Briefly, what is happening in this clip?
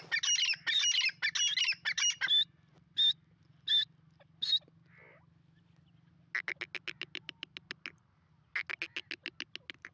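Grey francolin calling.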